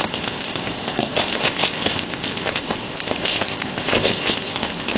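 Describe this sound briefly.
Birds pecking at scattered seed: a dense, irregular patter of small taps and clicks.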